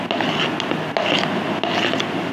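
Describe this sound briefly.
A spoon scraping and clicking against a plate as chopped cucumber is pushed off it into a bowl of whisked curd.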